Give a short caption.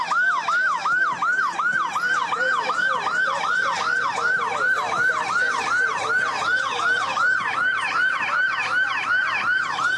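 Police siren on its yelp setting.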